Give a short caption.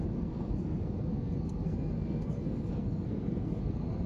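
Airbus A320-200 cabin noise on approach with flaps extended: a loud, steady rumble of the engines and rushing air, with a steady hum running over it.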